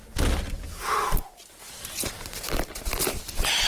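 Knocks and thunks from handling feed buckets and containers: a hard thunk about half a second in, a second sharp knock just before a second and a half, then a string of clicks and rustling.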